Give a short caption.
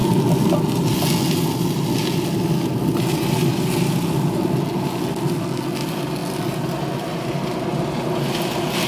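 Diced potatoes and onion sizzling as they are tipped into a hot cast iron Dutch oven and scraped in and stirred with a spatula, over a steady low hum.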